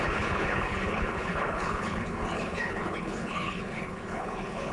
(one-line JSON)
{"title": "Maria Valeria Bridge, Sturovo-Esztergom, SK/HU", "latitude": "47.80", "longitude": "18.73", "altitude": "103", "timezone": "GMT+1"}